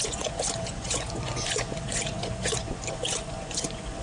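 Newfoundland dog lapping water from a stainless steel bowl, a steady rhythm of about two wet laps a second.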